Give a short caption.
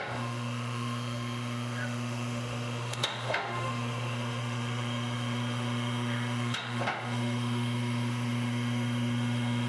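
Two-post car lift's electric hydraulic pump motor running with a steady hum as it raises the car.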